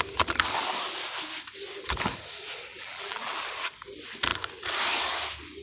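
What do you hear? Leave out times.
Hands squeezing and crumbling wet ash mixed with water in a plastic tub: gritty, crunchy squishing that comes in uneven surges, with small crackles.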